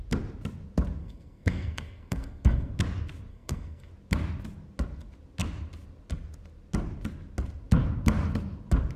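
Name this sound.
footsteps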